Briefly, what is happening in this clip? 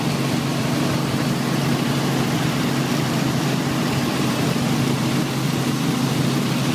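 Helicopter engine and rotors running in flight, heard from inside the cabin.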